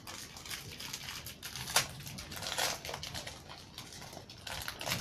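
Small parcel's packaging crinkling and rustling as it is opened by hand, with one sharper crackle about one and a half seconds in.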